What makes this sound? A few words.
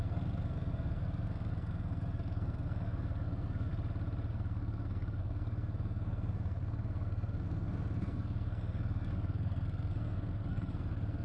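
ATV engine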